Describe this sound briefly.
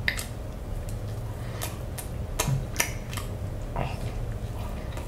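A person chewing small hamburgers with the mouth closed: quiet, irregular wet mouth clicks and smacks, about a dozen scattered through.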